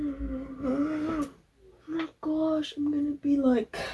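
A woman humming a short wordless tune: one long held note, then four short notes, the last sliding down in pitch.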